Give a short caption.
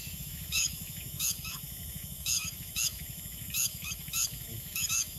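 Night birds calling: short, sharp, high notes repeated irregularly, some single and some in quick runs of two or three, over a low steady hum.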